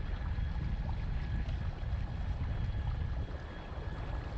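Wind buffeting the microphone and water rushing along the hull of a moving fishing kayak, a steady, rumbling wash with no distinct events.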